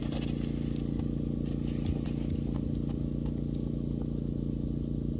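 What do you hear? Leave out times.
A steady low hum of several stacked tones, unchanging throughout, with a few faint scattered clicks over it.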